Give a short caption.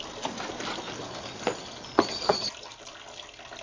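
Outdoor garden ambience: small songbirds chirping and twittering in short phrases over a steady background hiss.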